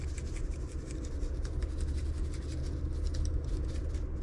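Salt shaken from a shaker over raw fish fillets: a soft, irregular patter of fine ticks as the grains are shaken out and land.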